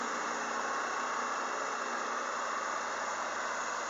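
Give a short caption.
Komatsu PC200-6 crawler excavator on the move: its diesel engine runs steadily while the steel tracks squeal and clank.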